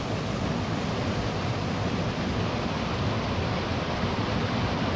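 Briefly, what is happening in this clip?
Steady rush of a small waterfall pouring over rocks into a pool, an even, unbroken noise.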